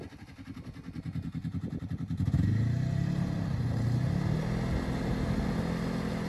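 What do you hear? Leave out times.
Snowmobile engine revving up and easing off again and again.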